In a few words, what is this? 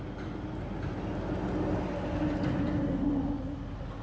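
excavator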